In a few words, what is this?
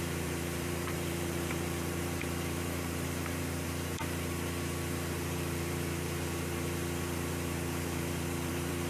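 motor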